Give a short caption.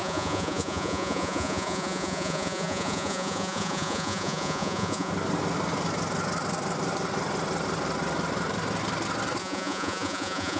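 Diesel-electric locomotive engine of a CC 201 (GE U18C) running steadily as it pulls a passenger train out of the station. Its coaches roll past in the later part.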